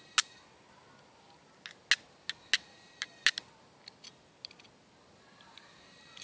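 Steel striker being struck against a flint stone to throw sparks onto char cloth: a run of sharp, irregular clicks, some with a brief metallic ring, the clearest in the first three and a half seconds and fainter ones after.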